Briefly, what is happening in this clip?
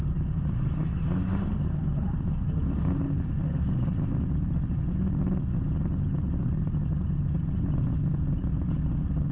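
Junk race car's engine idling steadily, heard from inside the car.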